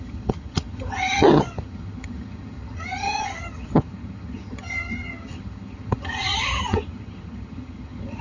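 Domestic orange tabby cat meowing five times, one call every second or two, the loudest call about one and a half seconds in. A few sharp clicks fall between the meows.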